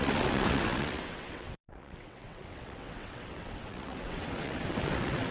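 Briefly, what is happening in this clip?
Surf breaking and washing up on a sandy beach, with wind on the microphone.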